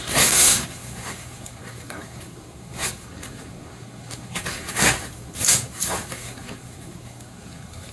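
Small knife scraping and cutting at the tape of a cardboard box: a few short scratchy strokes, the sharpest two a little after four and a half seconds in, with quiet handling rustle between. The knife cuts poorly.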